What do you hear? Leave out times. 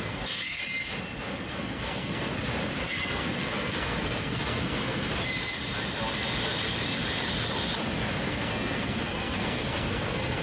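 Freight train of autorack cars rolling past, a steady rumble of steel wheels on rail.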